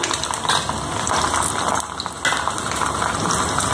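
Cumin seeds and green herb paste sizzling in hot oil in a small pan for a tempering: a low, steady frying hiss with small crackles, dipping briefly about halfway through.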